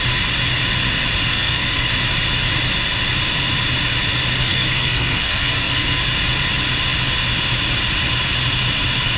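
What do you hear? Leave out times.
Bell 430 helicopter's twin turboshaft engines and rotor running steadily, heard from outside on the airframe: a high, constant turbine whine over an even rush of air, with a lower steady hum beneath.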